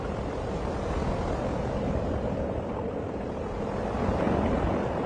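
Strong tornado wind rushing steadily and buffeting the phone's microphone. It grows louder for a moment a little past the middle and drops out briefly near the end.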